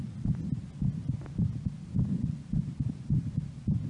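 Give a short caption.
A woman's heartbeat recorded close against the chest, beating steadily and regularly as low, thudding pulses while her heart recovers after a workout.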